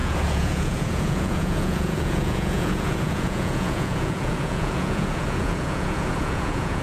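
Street traffic: motor scooters and small vehicles driving past close by, a steady, loud engine and road rumble.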